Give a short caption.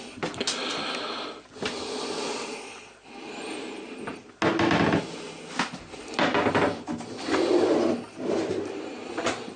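Wooden galley cupboard doors and drawers being opened and shut, with rubbing and clunks and a few sharp knocks.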